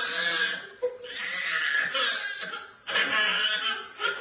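People laughing, in three long stretches with short pauses between them.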